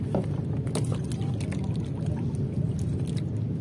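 Scattered light clicks and taps of fishing tackle being handled by hand in a small wooden outrigger boat, over a steady low rumble.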